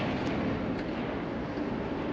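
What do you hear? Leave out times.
Scattered metallic clicks and clanks from the parts of a motorcycle trailer being handled and taken apart, over a steady low background hum.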